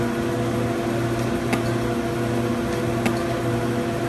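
Sciton IPL system running with a steady machine hum, and two or three sharp clicks about a second and a half apart as the handpiece fires its light pulses over the skin.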